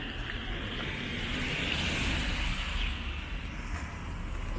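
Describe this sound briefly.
A car driving past on a wet road.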